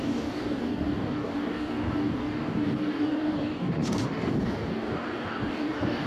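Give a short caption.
Boeing 777-300ER's GE90-115B jet engines running at taxi power, a steady jet rumble with a low humming tone, as the airliner taxis.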